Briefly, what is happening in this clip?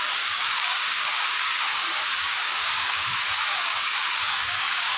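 Waterfall's steady rushing hiss, the sound sitting high with almost no low rumble.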